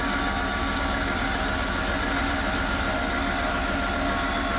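Electric trailer tongue jack motor running steadily, raising the trailer tongue to take the weight off the hitch so the weight-distribution spring bars can be fitted.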